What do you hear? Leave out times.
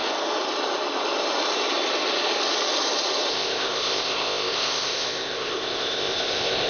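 Diesel locomotive engines running.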